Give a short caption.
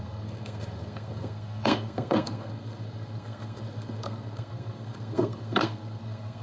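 Irregular sharp clicks and knocks of wood pieces and hand tools being handled, over a steady low hum.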